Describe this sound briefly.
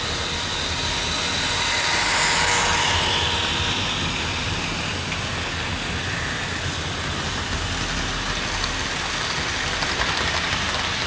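00 gauge model trains running on the layout: an even rushing of small wheels on track and motors.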